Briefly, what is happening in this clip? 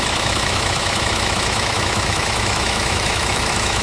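Scania R Euro 6 tractor unit's diesel engine idling steadily.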